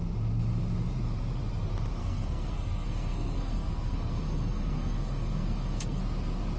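Steady rumble of a car on the move, road and engine noise with no change in speed.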